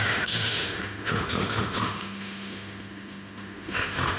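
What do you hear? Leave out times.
Pomeranian puppy's claws clicking and scrabbling on a tiled floor in several quick bursts, over a faint steady hum.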